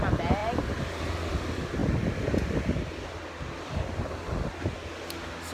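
Rustling and handling noise right at a hand-held phone's microphone, with many small knocks and crackles in the first few seconds and a brief murmured voice just after the start, over a steady low hum.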